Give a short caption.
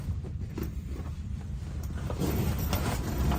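Scattered sharp crackles and pops, consistent with a wood stove burning.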